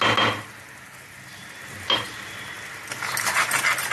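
A metal spoon clinking against the pan, with two quick taps, then one more about two seconds in, each with a short ring. From about three seconds in, the boiling sugar syrup bubbles and crackles quickly as it is stirred.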